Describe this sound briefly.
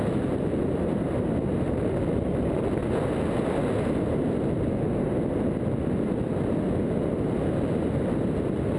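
Wind rushing over an action camera's microphone in flight on a tandem paraglider.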